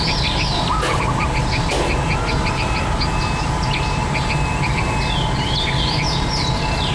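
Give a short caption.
Wild birds chirping and twittering in the trees, many short high calls overlapping.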